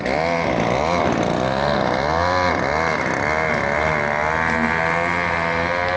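Homelite 23cc two-stroke string-trimmer engine driving a friction-drive motorized bicycle, revving up and down several times, then running at a steadier speed and growing fainter as the bike moves away.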